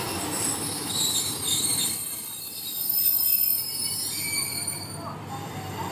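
Kiha 32 diesel railcar creeping into the platform, its wheels and brakes squealing in several high pitches as it slows, loudest about halfway through.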